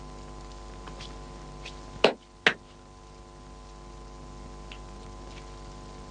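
Two sharp hand claps about half a second apart, over a steady electrical hum.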